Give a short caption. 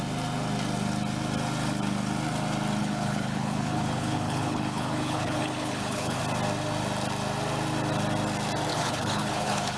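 Husqvarna ride-on lawn mower's engine running steadily under load while its deck cuts long grass.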